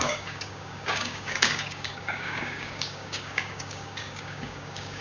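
Sticky tape being pulled from a roll and pressed onto a cardboard cut-out: scattered small clicks and taps of handling, with a short rasp of tape coming off the roll about two seconds in.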